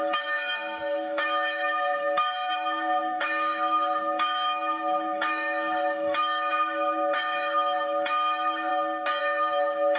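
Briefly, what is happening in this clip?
The church bells of a three-bell swinging concerto, bronze bells cast in 1850 by Pietro and Teodoro Sini, ringing in the tower.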